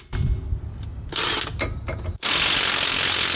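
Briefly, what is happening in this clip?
Ryobi cordless impact wrench with a 15 mm socket running out the front differential cover bolts after they were broken loose by hand. It runs in three bursts that start and stop sharply.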